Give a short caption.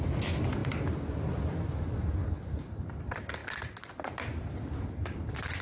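Open fire burning in a building's doorway, crackling and popping over a low steady rumble.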